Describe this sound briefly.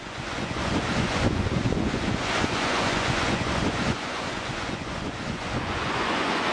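Wind buffeting the microphone and the steady rush of the Hraunfossar waterfalls and river.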